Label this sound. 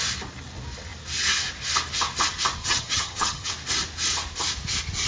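scrubbing brush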